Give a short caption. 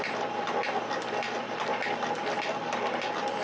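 Metal shaper running, its ram stroking steadily across a cylinder casting's port face on the finest feed for a finishing pass. A steady whine from the drive.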